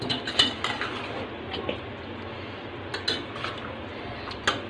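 Steel spoon clinking and scraping against a stainless steel pot while stirring thick chicken and masala. There is a quick cluster of clinks in the first second, then scattered single clinks through the rest.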